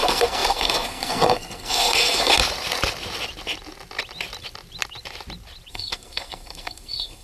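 Wood shavings rustling and several sharp knocks as the camera is moved and settled into the brooder litter. This gives way to quieter, rapid light ticking and scratching of chicks pecking and stepping in the wood shavings, with a few faint chick peeps near the end.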